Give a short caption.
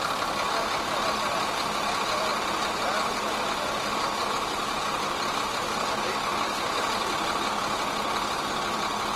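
A heavy vehicle's engine running steadily, with a constant hum.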